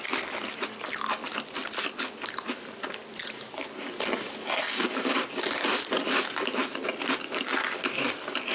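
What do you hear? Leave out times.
Close-miked crisp crunching bites and chewing of a chocolate-coated palmier carré, a flaky French puff pastry.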